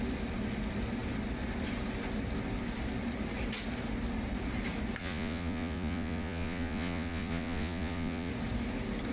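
Steady, loud fan-like hum and rumble of kitchen machinery over a gas range, with a metal spoon stirring and lightly scraping in an aluminium frying pan of cooking liver and onions.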